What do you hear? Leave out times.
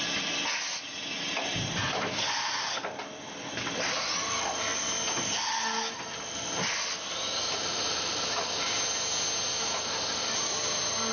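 Porta Solutions PORTACENTER three-spindle CNC machining centre cutting brass valve bodies: a steady high spindle whine over a hiss of coolant spray. The whine rises and falls in pitch now and then, and the run is broken a few times by short dips and knocks.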